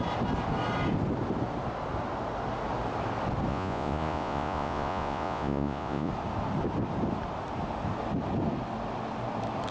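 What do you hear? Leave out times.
Wind buffeting the microphone, in gusts, over a steady rushing noise from a ship under way.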